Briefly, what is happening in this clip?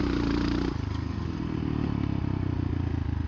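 Honda XR200 dirt bike's single-cylinder four-stroke engine running under way on a trail ride, heard from on the bike.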